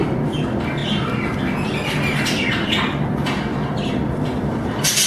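Pet budgerigars chirping: several birds giving short, high repeated chirps throughout, with a louder burst of rapid chirps about four and a half seconds in.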